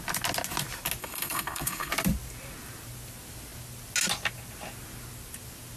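Quick small clicks and taps of hands working a plastic stamp-positioning platform and a clear acrylic stamp, ending in a sharper knock about two seconds in. A brief second cluster of taps comes a couple of seconds later as the paper die cut is pressed back into place.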